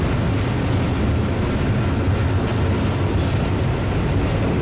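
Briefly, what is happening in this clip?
Freight train rolling past close by: a loud, steady rumble of steel wheels on rail.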